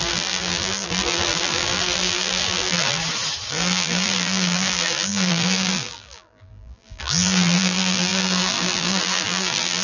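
Gas-powered bike-handle string trimmer running at high speed, cutting through tall overgrown grass, with a few short dips in engine speed. The sound drops out for about a second near three-quarters of the way through, then returns at full speed.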